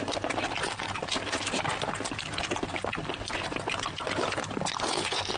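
Close-miked eating sounds of raw whole prawns being bitten and sucked: a dense, irregular run of wet smacks and clicks throughout.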